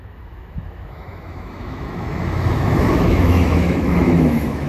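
Chiltern Railways diesel train approaching and passing along the platform. The rush of wheels and the low engine drone build steadily to a peak about three seconds in, then begin to fade.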